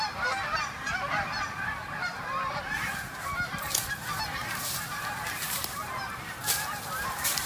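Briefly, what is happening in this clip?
A flock of geese honking, many overlapping calls at once.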